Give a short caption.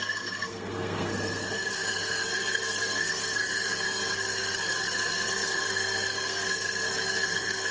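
Metal lathe turning the outside diameter of an aluminium disc with a triangular carbide insert: a steady machine whine with the hiss of the cut.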